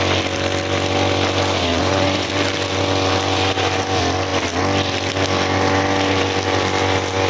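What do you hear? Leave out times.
Backpack brush cutter engine running at high speed, its nylon trimmer line spinning and cutting grass.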